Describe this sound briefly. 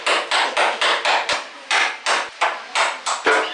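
Hatchet chopping again and again into a palm trunk, stripping off its fibrous bark.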